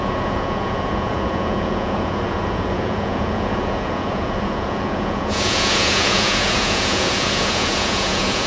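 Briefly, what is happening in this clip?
Railway station ambience with the steady hum of standing and moving trains.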